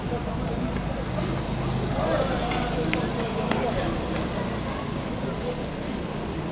Montmartre, Paris, France - Place des Abbesses
Place des Abbesses, Paris.
Sounds from the street: groups of tourists passing by and a group of young adults and kids playing football. Bell sounds from the Église Saint-Jean-de-Montmartre.
22 August 2014, 17:30